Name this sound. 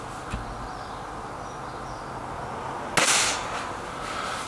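air rifle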